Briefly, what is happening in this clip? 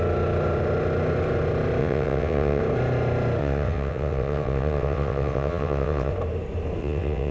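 Stock Yamaha R3's parallel-twin engine heard onboard as the bike slows.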